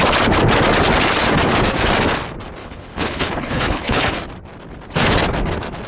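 A rapid rattle of sharp cracks, like machine-gun fire. It is loud and dense for the first two and a half seconds, then comes in weaker, fading bursts, with one more loud burst about five seconds in.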